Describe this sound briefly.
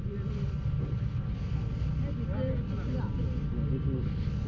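Busy outdoor market ambience.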